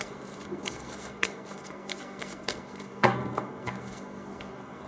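A deck of tarot cards being shuffled by hand: a run of soft card flicks and taps, with one louder tap a little past halfway.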